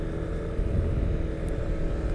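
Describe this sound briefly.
Yamaha motorbike's engine running steadily at a cruise of about 40 km/h, with wind rush and road noise over the microphone.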